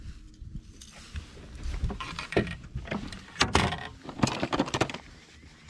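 Rustling, clicking and clattering as a caught fish is handled and unhooked on a boat deck, in an irregular run of knocks that is busiest from about a second and a half to four and a half seconds in.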